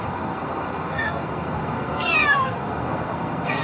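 Seal-point cat meowing three times, each call falling in pitch; the middle one is the longest and loudest.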